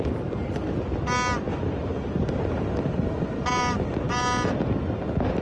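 Dense, continuous crackling and popping of many New Year fireworks and firecrackers going off at once, broken by three short, buzzy toots.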